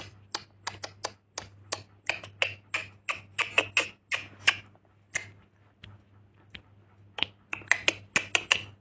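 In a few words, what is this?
lorikeet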